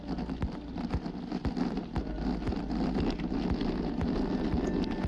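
Wind buffeting a handlebar-mounted camera's microphone, with tyre rumble from a road bike on rough asphalt and a light click about twice a second.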